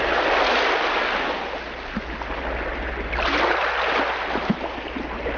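Waves washing onto a shore: a steady rush of surf that swells about half a second in and again about three and a half seconds in.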